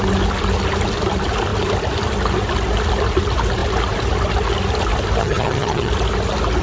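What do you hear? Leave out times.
Shallow stream trickling steadily over stones, a continuous rush of running water.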